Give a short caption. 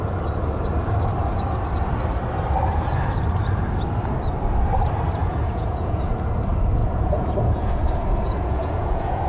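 Outdoor ambience.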